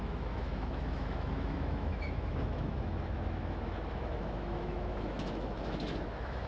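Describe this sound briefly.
Scania 164L 480's V8 diesel with an open exhaust pipe, driving past and accelerating, its engine note rising in pitch several times. Other heavy-truck traffic runs beneath it.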